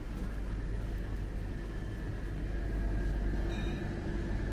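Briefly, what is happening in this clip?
Supermarket background.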